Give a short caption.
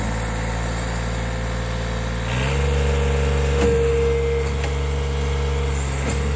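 John Deere 575 skid steer's diesel engine running at low speed.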